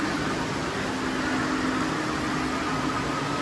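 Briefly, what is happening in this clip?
Crowd noise in an indoor water-park pool: many voices chattering and calling over steady splashing and the wash of water.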